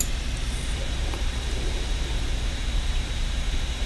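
A computer mouse clicking, two quick clicks close together about a fifth of a second in, over faint room tone with a steady hum.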